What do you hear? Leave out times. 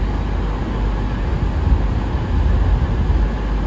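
CrossCountry Voyager diesel-electric multiple unit pulling out of the station, its underfloor diesel engines running with a steady low, even noise.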